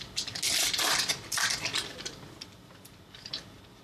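Trading-card pack wrappers crinkling as packs are opened and handled: a cluster of sharp crackles in the first two seconds, then only faint rustles.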